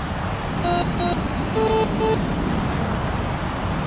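White's MX7 metal detector giving short target beeps: two about half a second in, then three slightly higher ones just after. Under them runs a steady rushing background.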